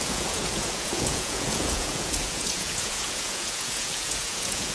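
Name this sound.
thunderstorm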